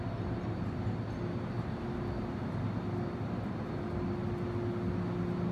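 Steady loud rush of noise with a low rumble and one steady hum running through it, from a Hong Kong MTR M-Train standing at the platform with its doors open.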